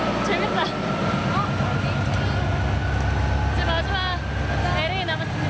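Muffled concert sound from the stage's sound system heard backstage: a loud low rumble that swells in the middle, with a thin high tone rising slowly throughout, under brief chatter and laughter.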